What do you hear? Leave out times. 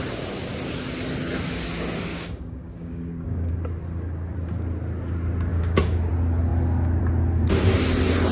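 High-pressure water spray from a self-serve car wash wand, hissing against a car's body, over a steady low hum.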